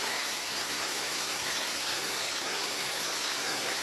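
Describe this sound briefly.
Heavy hailstorm: hail and rain pelting down together in a dense, steady hiss that never lets up.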